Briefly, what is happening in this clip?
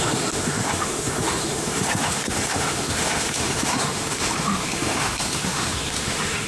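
A ridden horse's hooves beating softly and unevenly on sand arena footing, with one sharper knock late on.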